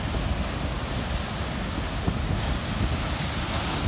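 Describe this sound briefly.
Rough surf breaking and surging across a river-mouth bar, with strong wind buffeting the microphone as a steady low rumble.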